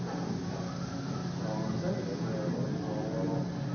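Indistinct chatter from people talking nearby, over a steady low hum and a high hiss of room noise.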